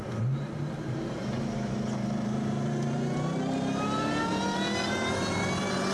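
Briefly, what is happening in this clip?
Supercharged 4.6-litre V8 of a 2003–2004 SVT Cobra pulling hard in several short clips, the later ones with an Eaton roots blower: engine note and supercharger whine climb in pitch and fall back at each gear change.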